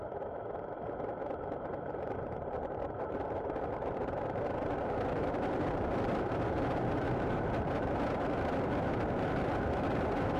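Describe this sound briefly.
Motorcycle running along the road.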